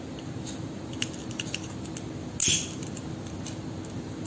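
A disposable lighter struck once about halfway through, a single sharp click with a short tail, among faint small ticks of hands handling the cord; the flame is lit to melt the cut cord ends.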